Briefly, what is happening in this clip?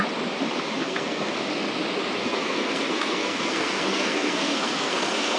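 Steady rush of a small mountain stream running over rocks.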